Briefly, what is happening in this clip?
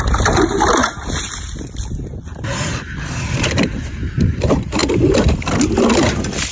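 Hand-cranked ice auger boring through lake ice: a rough, irregular crunching and scraping as the blades shave the ice.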